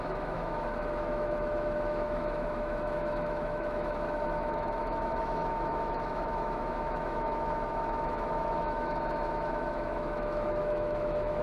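Claas Jaguar 830 self-propelled forage harvester running steadily under load as it picks up a grass windrow, heard from inside its cab: a constant engine drone with a steady high whine over it.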